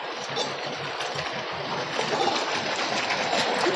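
Steady hiss of background noise with a few faint clicks.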